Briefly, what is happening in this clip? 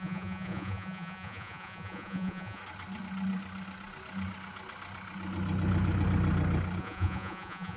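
Kubota MU4501 tractor's four-cylinder diesel engine running while the tractor is driven slowly, its note swelling and easing several times with the throttle.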